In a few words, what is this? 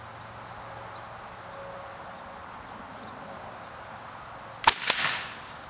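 spud gun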